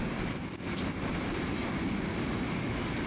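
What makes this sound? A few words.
freight train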